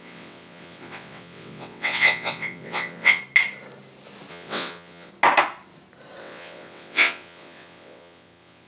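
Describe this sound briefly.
A spoon knocking and scraping grated Parmesan out of a small glass into a stainless-steel Thermomix mixing bowl.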